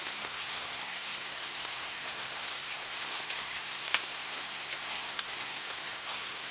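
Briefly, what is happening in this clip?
Steady rain falling, an even hiss with scattered sharper drop ticks.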